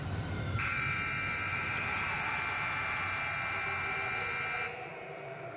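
Basketball scoreboard buzzer sounding one steady, loud buzz for about four seconds, starting and cutting off sharply.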